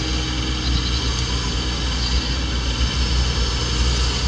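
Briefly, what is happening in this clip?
Bobcat E35 mini excavator's diesel engine running steadily as the machine travels on its tracks.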